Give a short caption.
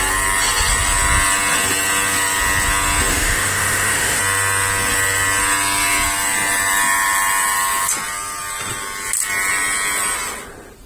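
Small electric hair trimmer buzzing steadily as it cuts a doll's hair.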